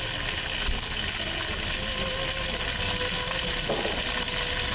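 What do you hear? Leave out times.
Fountain water jets spraying and splashing steadily onto wet paving and the pool, a continuous even hiss.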